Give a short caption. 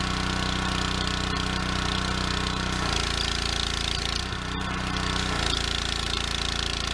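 Simpson 3000 PSI gas pressure washer engine running steadily.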